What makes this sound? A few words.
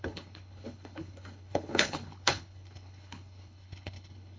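plastic container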